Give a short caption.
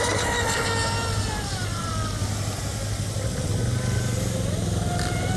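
Electric motor of a Tenshock F1 tunnel-hull RC boat whining at speed across the water. Its pitch drifts up and down with throttle and distance.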